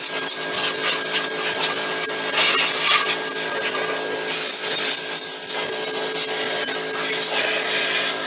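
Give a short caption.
Compressed-air blow gun blasting dust out of a desktop computer case: a loud hiss that swells and dips as the nozzle moves, over a steady machine hum.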